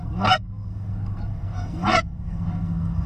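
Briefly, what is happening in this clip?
Goose honking.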